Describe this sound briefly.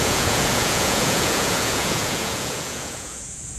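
Mountain stream rushing over rock slabs and small cascades below a waterfall.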